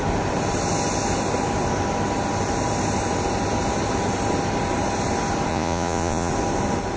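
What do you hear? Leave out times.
Boeing 737-800's CFM56-7B jet engines, heard at a distance on approach and through touchdown: a steady rushing hum with a faint whine.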